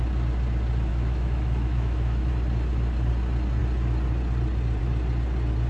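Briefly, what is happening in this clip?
Vehicle engine running steadily, heard from inside the cab.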